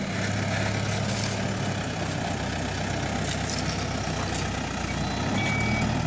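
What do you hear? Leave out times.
Hidromek backhoe loader's diesel engine working, its revs rising and falling with the load.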